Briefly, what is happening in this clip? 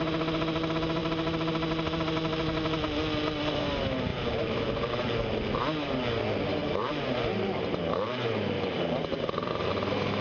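125cc two-stroke shifter kart engines running on the starting grid.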